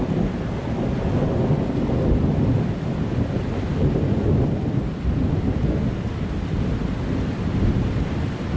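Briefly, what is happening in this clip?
Thunderstorm: heavy rain pouring with rolling thunder. It makes a dense, steady rush over a deep rumble that swells and eases several times.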